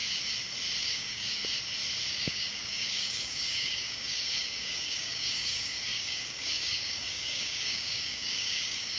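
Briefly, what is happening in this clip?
Steady chorus of night insects, a dense high-pitched trill that pulses slightly.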